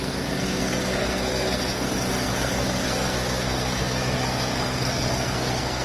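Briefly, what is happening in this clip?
Honda gas engine of an Altec DC610 6-inch wood chipper running steadily at high throttle, spinning the chipper disc with no wood being fed.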